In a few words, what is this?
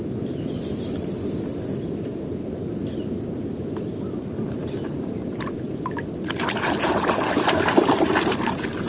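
splashing water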